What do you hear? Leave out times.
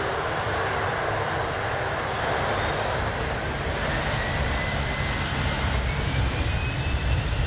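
Boeing 737-400's CFM56-3 turbofan engines at takeoff thrust on the takeoff roll.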